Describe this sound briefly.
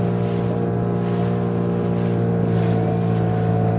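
Outboard engine of a RIB running under way across the bay, its pitch stepping up and down several times as the throttle changes.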